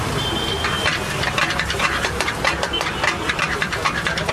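Metal spatula striking and scraping an iron wok in rapid clicks, several a second, as food is stir-fried; it starts about a second in, over a steady low rumble.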